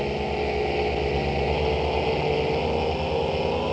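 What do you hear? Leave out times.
A steady, unchanging droning hum with many sustained low tones and a faint hiss above them.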